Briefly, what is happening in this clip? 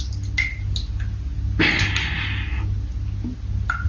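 A stick being worked through thick paint in a metal paint can, giving faint scattered clicks and wet sounds against the can.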